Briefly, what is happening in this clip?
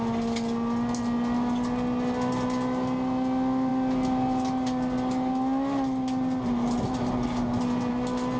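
Rally car engine heard from inside the cabin, held at high revs at full throttle on a gravel stage.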